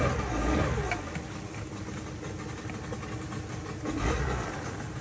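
40 hp outboard motor pushing a wooden pirogue, running steadily, with brief swells in loudness at the start and again about four seconds in.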